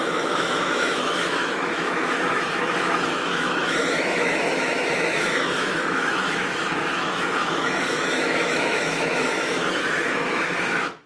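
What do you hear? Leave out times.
Handheld gas blowtorch burning with a steady hissing rush as its flame heats a gear seized on its gearbox shaft spline.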